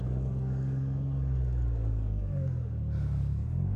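John Deere Gator utility vehicle's engine revving under throttle while stuck in snow, easing off about two and a half seconds in and then revving up again. The rear wheels are struggling for grip: the open differential sends the power to the rear wheel without zip ties, which spins.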